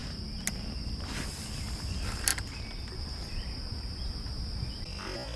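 Steady high-pitched insect drone, with a low rumble underneath and two faint clicks, one about a second in and one near the middle.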